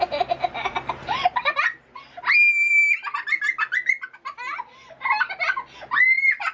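A toddler giggling and shrieking with laughter while being tickled on the feet, in quick bursts broken by a long high-pitched squeal about two seconds in and a shorter one near the end.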